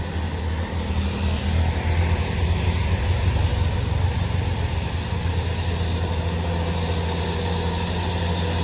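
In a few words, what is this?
truck engine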